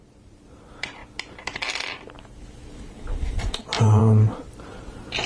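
Small plastic LEGO Technic pieces clicking and rattling against each other as hands pick through loose parts, in a few short bursts.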